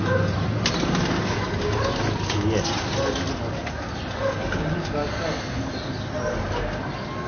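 Domestic pigeons cooing in an aviary, over a low murmur of voices.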